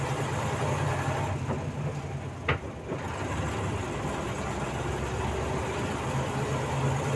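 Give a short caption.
Volzhanin-5270 city bus heard from inside, its diesel engine idling with a steady hum.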